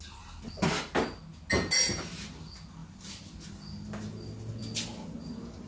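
A cup being handled on a table: a few light knocks, then a louder clink with a short ring about one and a half seconds in.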